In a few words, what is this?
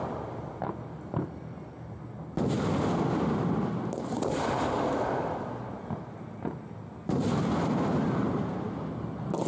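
fireworks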